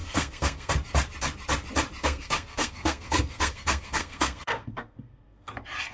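Chef's knife rapidly chopping fresh parsley on a cutting board: fast, even strokes, about five a second, each knocking on the board, stopping about four and a half seconds in. A few separate knife cuts follow near the end.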